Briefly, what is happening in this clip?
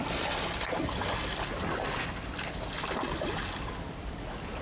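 Steady rush of river water and wind.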